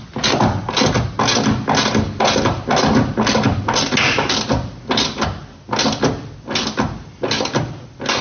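Repeated metallic clunks and rattles, about one or two a second, from a pickup's bed rail and toolbox mounting being worked by hand.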